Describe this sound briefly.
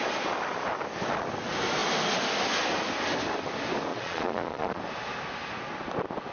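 Boeing 777-200ER's twin Rolls-Royce Trent 892 jet engines on final approach, passing low overhead.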